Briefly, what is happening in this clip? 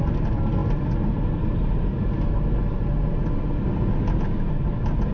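Caterpillar crawler dozer's diesel engine running steadily as the machine works, heard from inside the cab.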